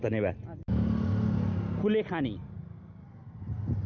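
A woman's last spoken words, then a steady low hum of a running engine, with a short word spoken over it about two seconds in.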